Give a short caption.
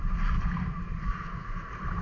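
Wind rumbling on the microphone over light sloshing of shallow water, with a faint steady high hum running underneath.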